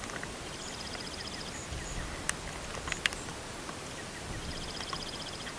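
Dark-eyed juncos at a seed pile: two short, high trills, about a second in and again near the end, with a few sharp clicks or chips in between.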